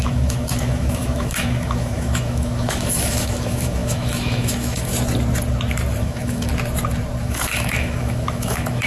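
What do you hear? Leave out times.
Small plastic action-figure parts being handled and fitted by hand: scattered light clicks and rustles over a steady low hum.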